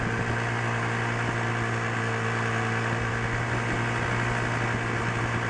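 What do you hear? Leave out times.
Veterok-12 two-stroke outboard motor running at low speed.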